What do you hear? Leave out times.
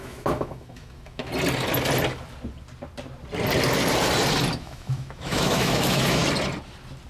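Vertically sliding chalkboard panels being pushed and pulled along their tracks.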